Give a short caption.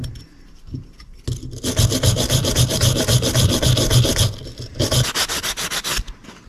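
Sandpaper rubbed quickly back and forth over a steel bicycle bottom bracket spindle in four bouts of rapid strokes with short pauses, cleaning its crusty, pitted surface by hand.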